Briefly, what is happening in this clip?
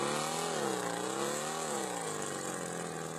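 Volkswagen Beetle's air-cooled flat-four engine working hard as the car ploughs through shallow water and mud.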